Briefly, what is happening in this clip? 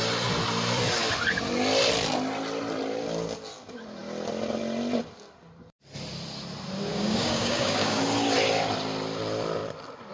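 Mk2 Ford Focus RS's turbocharged five-cylinder engine revving hard as the car pulls away and accelerates, the pitch climbing, dropping at a gear change and climbing again.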